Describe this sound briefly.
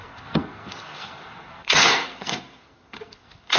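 Milwaukee cordless nailer driving nails into a wooden trim strip on a frame: three sharp shots, each dying away quickly.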